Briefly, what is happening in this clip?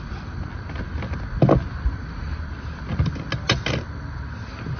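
Scattered sharp clicks and knocks of fishing tackle being handled while a rig is put together for a bait boat.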